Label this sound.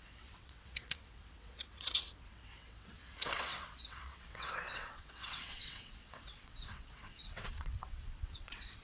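bird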